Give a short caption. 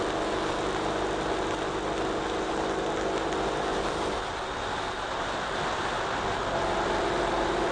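Ural Retro sidecar motorcycle's flat-twin engine running steadily at road speed, with wind and road noise.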